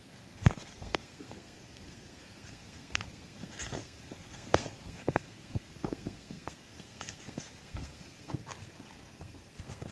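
Handling noise from a handheld phone: scattered light taps and clicks, after a short vocal sound at the very start.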